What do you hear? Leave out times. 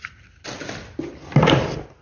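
Plastic wrapping crinkling and tearing in irregular bursts with pauses as a new vacuum cleaner is unwrapped, with a few thunks of its plastic parts being handled and set down.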